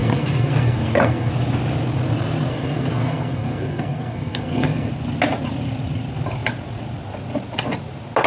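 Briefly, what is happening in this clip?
Hand tools clicking and knocking against a ceiling fan's metal motor housing as its cover screws are undone.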